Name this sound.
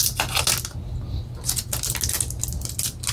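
foil wrapper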